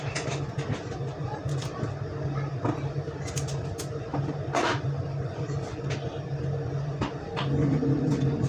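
Kitchen knife tapping on a wooden cutting board while string beans are chopped: scattered, irregular taps, with one louder knock about halfway through. A steady low hum runs underneath.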